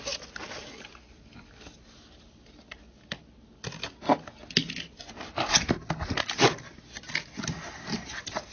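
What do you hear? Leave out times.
Handling of unboxing packaging: plastic wrapping rustling and cardboard scraping, with irregular small knocks and clicks.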